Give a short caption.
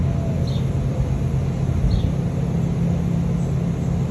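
A steady low mechanical hum, with a few faint short chirps from birds over it.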